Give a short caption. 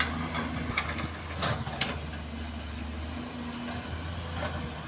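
Kobelco hydraulic excavator's diesel engine running under load, its note rising and falling in stretches as the machine digs and swings.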